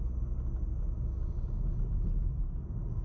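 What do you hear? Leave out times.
Volkswagen Golf VII 1.6 TDI 110 hp four-cylinder diesel running on the move, with a steady low rumble of engine and tyres on the road.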